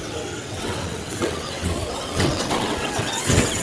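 Traxxas Slash short-course RC trucks racing: the whine of their electric motors over tyre noise, with several sharp knocks, the loudest about three and a half seconds in.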